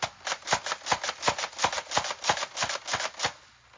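Nerf Rival Hades blaster being worked by hand, making a quick, even run of hard plastic clacks about four a second that stops about three and a half seconds in.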